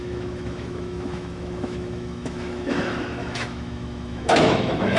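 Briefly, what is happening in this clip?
A few knocks and clunks.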